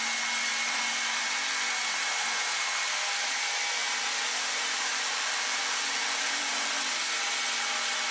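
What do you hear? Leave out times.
Electric jigsaw running steadily as it cuts an opening through thick wooden log-siding boards.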